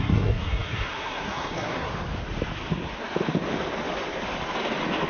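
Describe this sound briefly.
Snow bike skis scraping and hissing over groomed snow at speed, with wind buffeting the microphone.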